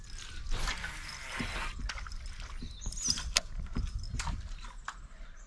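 A canoe being paddled on a calm river: paddle strokes dipping and swishing in the water, with scattered light knocks of the paddle against the hull. A bird chirps briefly about three seconds in.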